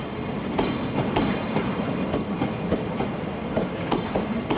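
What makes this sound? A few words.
train wheels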